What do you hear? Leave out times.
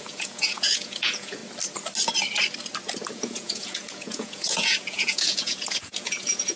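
A toddler eating: small chewing and mouth sounds, with a spoon clicking and scraping against a stainless steel bowl in scattered short clicks.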